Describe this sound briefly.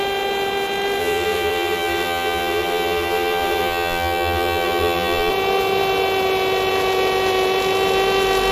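G-scale model rotary snow-blower train running through snow: its electric motors give a steady, high whine over the hiss of snow being thrown.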